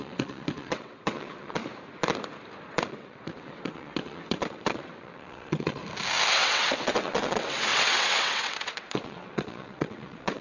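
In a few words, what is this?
fireworks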